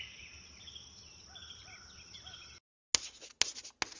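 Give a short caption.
Birdsong ambience.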